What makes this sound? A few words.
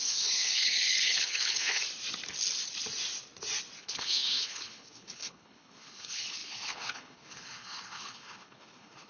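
paper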